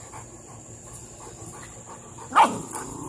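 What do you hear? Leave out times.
Belgian Malinois dogs moving about, with light scuffling and small dog noises throughout.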